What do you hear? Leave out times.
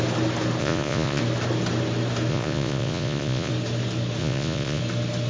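LG Twin Wash Mini washer's drum spinning a load of clothes.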